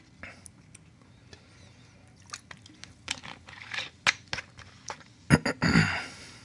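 Irregular small clicks, crackles and rustles of something being handled at a desk, with a louder rustling cluster about six seconds in.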